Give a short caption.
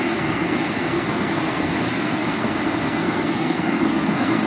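Steady cabin noise inside a Boeing 777-300 as it taxis.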